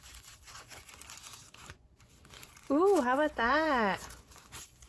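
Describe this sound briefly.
Paper pages being handled and shuffled: soft, irregular rustles and light taps of paper and card sliding against one another.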